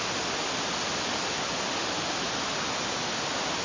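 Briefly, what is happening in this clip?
Waterfall cascading down rock terraces.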